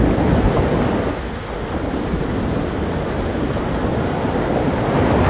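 Thunderstorm ambience: a steady rushing of wind and rain over a low rumble. It eases briefly about a second in and swells again near the end.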